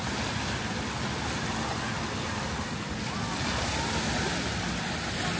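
Surf washing onto a sandy beach in a steady, continuous rush, with a low steady hum underneath.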